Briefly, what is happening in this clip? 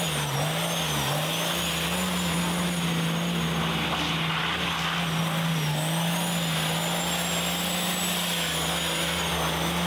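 First-generation Dodge Ram Cummins diesel pickup held at high revs during a burnout, its engine note steady with repeated dips and wobbles as the spinning rear tires grab and slip. A thin, high wavering squeal runs above the engine.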